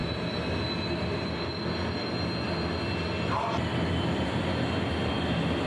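Recorded aircraft-carrier flight-deck noise played through an exhibit's speakers: a steady jet-engine roar with a high, steady whine that comes in just after the start, as deck crew work a catapult launch.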